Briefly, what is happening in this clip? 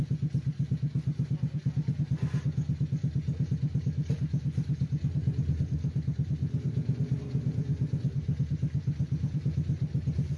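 Small offroad go-kart engine idling steadily with a fast, even pulse.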